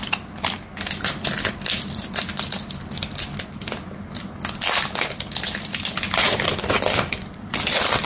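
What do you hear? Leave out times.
Foil Pokémon booster pack wrapper crinkling in the hands as it is torn open.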